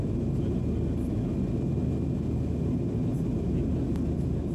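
Steady low roar of a Tupolev Tu-154M's rear-mounted Soloviev D-30KU-154 turbofan engines in flight, heard inside the cabin beside the engine.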